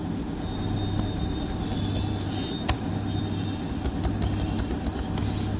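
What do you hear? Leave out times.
Steady low hum in the background.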